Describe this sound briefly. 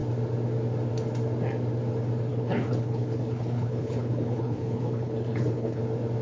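Steady hum of a kitchen appliance motor, a low tone with several higher tones above it, with a few faint clicks and knocks.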